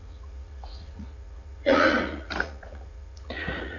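Brief rustling and shuffling noises, the loudest about two seconds in and a softer one near the end, over a steady low electrical hum.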